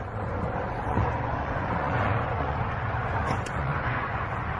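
Steady road noise of highway traffic, a continuous hiss of tyres on pavement that swells a little over the first two seconds.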